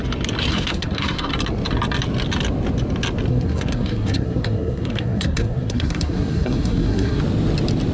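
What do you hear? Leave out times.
Steady low rumble of rushing spillway water and wind on the microphone.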